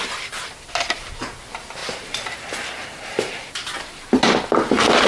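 Things being moved and set down in a small room: a sharp knock at the start, a few light clicks, then a burst of clattering and scraping near the end.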